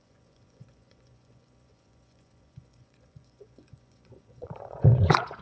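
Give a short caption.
Muffled underwater sound heard through a diver's camera housing: a faint steady hum with small gurgles.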